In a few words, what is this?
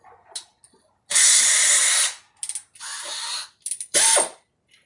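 ratchet wrench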